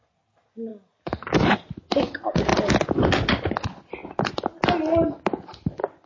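Close handling of a phone camera: a dense run of knocks, thumps and rubbing on the microphone from about a second in until near the end, with bits of children's voices mixed in.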